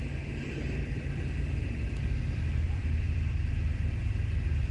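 Mercedes-AMG C63 S twin-turbo V8 with an ARMYTRIX aftermarket exhaust idling with a steady low rumble as the car creeps out of the garage.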